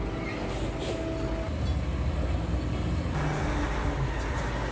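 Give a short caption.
Low, steady rumble of heavy diesel truck engines and cargo-handling machinery, with a few short hisses. The sound changes abruptly several times.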